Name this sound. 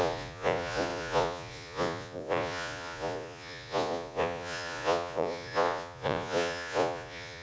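footsteps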